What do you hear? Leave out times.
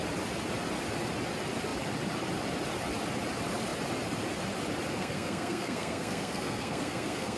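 Rocky stream running over stones in small rapids: a steady, even rush of water.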